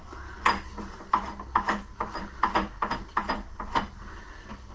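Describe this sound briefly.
Irregular clicks and knocks of a spanner and metal fittings as the return pipe's nut is done up onto the boiler pump.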